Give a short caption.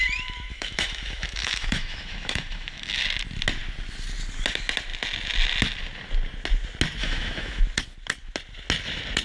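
Consumer fireworks going off, with scattered sharp bangs and crackling pops throughout.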